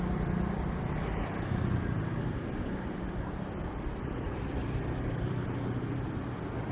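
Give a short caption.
Street traffic: a motor vehicle's engine running close by over a steady hum of road noise.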